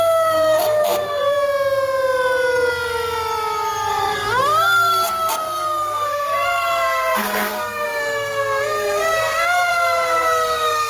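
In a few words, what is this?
siren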